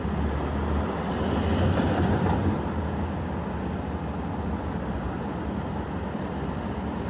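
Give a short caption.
City street traffic.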